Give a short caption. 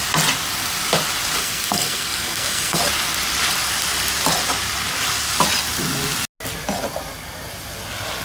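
Beef and leafy greens stir-frying in a steel wok: a steady sizzle.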